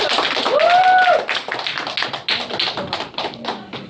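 Scattered hand clapping from a small audience. It is dense at first and thins out over the few seconds, with one short vocal call about a second in.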